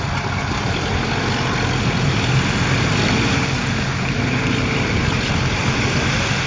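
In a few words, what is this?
off-road vehicle engine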